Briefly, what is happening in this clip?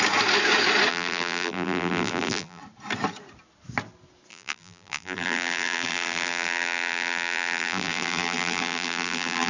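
Parkside PTBMOD 710 B2 bench pillar drill's 710 W motor running at 500 rpm while a 12 mm twist bit cuts through 4 mm steel, chips curling off the bit.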